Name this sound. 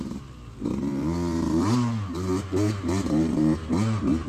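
motorcycle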